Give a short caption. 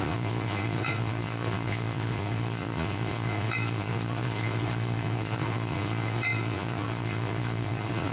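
Maytag dishwasher running: a steady motor hum under the rush of water spray.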